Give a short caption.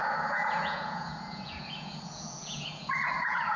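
Birds calling over a steady background of insects, with three longer calls in the first two-thirds and short chirps later.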